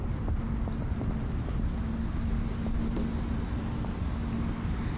Sound effects > Other
wind and foot steps
31s wind and footsteps sound
footsteps, walking, windy